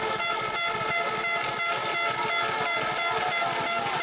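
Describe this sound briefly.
A crowd of ski-flying fans blowing air horns and fan trumpets, many held notes at different pitches sounding together.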